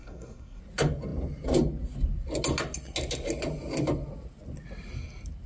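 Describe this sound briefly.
Adjustable spanner working the screw of a self-piercing tap clamped on a copper heating pipe, driving the piercer into the water-filled pipe: irregular metallic clicks, knocks and scrapes as the spanner is turned and reset.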